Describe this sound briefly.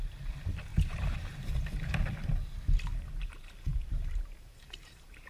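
Kayak being paddled on calm creek water: paddle strokes, splashes and water lapping at the hull, over a low rumble.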